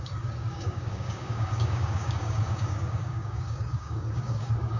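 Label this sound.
spoon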